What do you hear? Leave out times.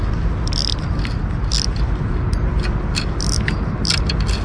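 Spinning reel being cranked to retrieve line, its gears giving irregular ticks, over a low wind rumble on the microphone.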